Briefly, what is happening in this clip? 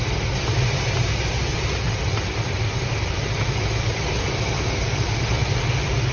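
Steady low rumble and hiss of air rushing past a sailplane's canopy in flight, heard from inside the cockpit, with rain and wet snow streaming over the canopy.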